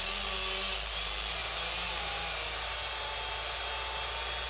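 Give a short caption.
Chainsaw cutting into the trunk of a dead-standing red oak to fell it, the engine running steadily under load with its pitch wavering through the cut. A steady low engine drone runs underneath.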